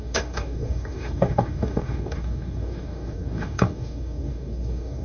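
Scattered light clicks and taps of a small screwdriver and plastic parts being handled on an iRobot Braava jet M6 robot mop's opened housing during reassembly, the sharpest click about three and a half seconds in, over a steady low hum.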